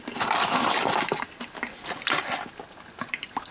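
Scattered rustling and crinkling handling noises: a few short irregular scrapes and rustles, the clearest about half a second in and near the end.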